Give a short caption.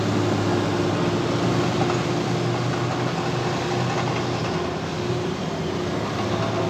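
Bulk carrier's deck crane machinery running continuously: a steady mechanical drone with a constant hum. A lower note steps up and down as the winch hoists and lowers the clamshell grab.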